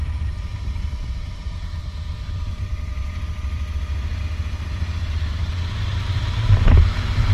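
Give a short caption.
A vehicle engine running steadily.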